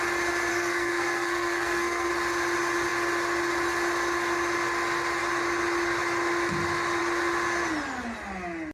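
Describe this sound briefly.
Shop vac running steadily as it sucks up sawdust through a Dust Deputy cyclone separator tilted at about 45 degrees.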